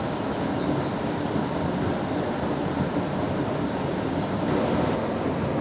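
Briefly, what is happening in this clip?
Steady rush of water pouring through a spillway.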